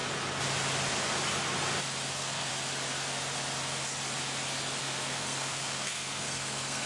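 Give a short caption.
Ultra-high-pressure water jet of a hull-stripping robot blasting coating off a ship's hull.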